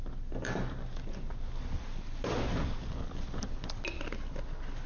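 A few faint clicks and taps as a metal measuring spoon and a small vanilla bottle are handled over a glass bowl; the clearest tap comes about two and a half seconds in.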